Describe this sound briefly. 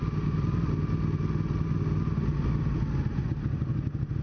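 Motorcycle engine heard from the rider's own sport bike.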